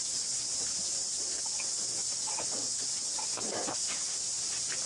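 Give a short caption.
Steady high-pitched chirring of insects, with a few light taps and scrapes from epoxy being spread onto a carbon fibre mast sleeve.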